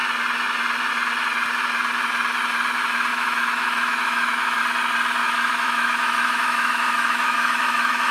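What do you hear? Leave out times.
Small electric gear motors of a 1/35-scale RC Maus model tank whirring steadily as it drives and turns on its tracks.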